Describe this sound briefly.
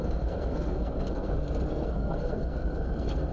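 Rally car engine heard from inside the cabin at speed on a dirt stage, its pitch climbing again and again as it revs through the gears, over loud steady road and gravel noise.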